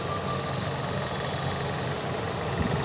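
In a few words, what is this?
car engine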